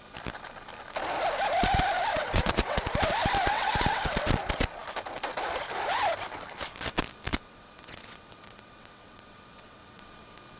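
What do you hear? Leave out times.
Brushless motor and drivetrain of a Traxxas 4x4 Slash VXL RC truck whining, rising and falling with the throttle, with scattered clicks and knocks of the tyres and chassis over rough dirt and leaves.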